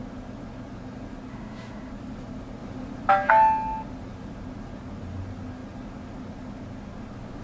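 Palm Pre smartphone's speaker giving a short two-note chime about three seconds in, over a steady low hum.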